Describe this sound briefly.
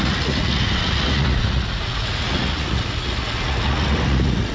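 Riding noise on a moving motorcycle: wind rushing over the camera microphone.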